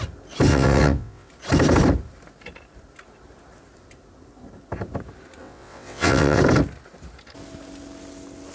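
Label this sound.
power screwdriver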